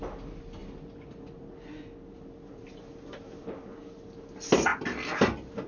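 Steady electrical hum in a tram driver's cab while the tram stands still. Near the end comes a brief loud metallic clatter, two sharp knocks about half a second apart.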